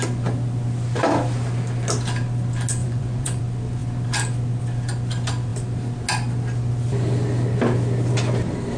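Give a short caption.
Toyota Prius hybrid battery modules, in plastic cases, being slid and pushed together in the pack tray: irregular clicks and knocks of plastic against plastic and metal, with rubbing between them.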